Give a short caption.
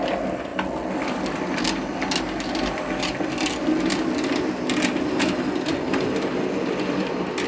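HO scale model train running on PIKO track: a steady rumble of motor and wheels.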